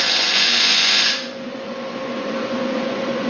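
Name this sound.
welder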